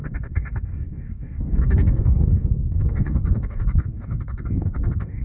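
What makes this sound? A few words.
duck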